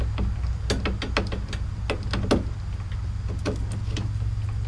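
Clusters of sharp clicks and light knocks from wiring, a connector and its cover being handled by hand on top of a small engine, coming in three groups about a second apart, over a steady low hum.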